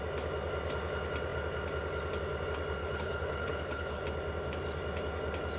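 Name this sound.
diesel locomotive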